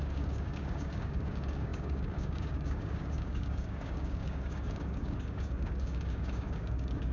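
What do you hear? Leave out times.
Steady low rumble of a moving road vehicle's engine and tyres on wet road, heard from inside the cabin.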